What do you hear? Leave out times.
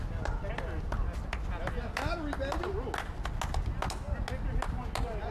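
Sharp, irregular claps from baseball players gathered at home plate.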